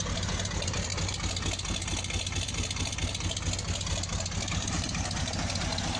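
Carbureted Ford 302 V8 in a 1972 Ford F100 idling steadily, running smooth.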